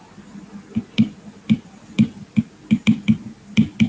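Stylus tip clicking on a tablet's glass screen during handwriting: about nine sharp, irregularly spaced clicks starting about a second in.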